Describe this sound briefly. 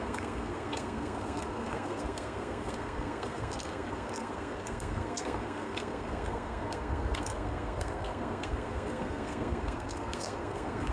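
Two people eating roti and egg curry with their hands: chewing with scattered small clicks and taps, over a steady hum.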